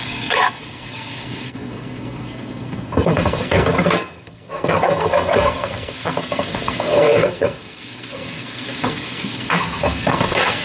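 Chicken, shrimp and bell peppers sizzling in a frying pan while a utensil stirs and scrapes them in repeated short strokes. The sizzle drops away briefly about halfway through, then comes back.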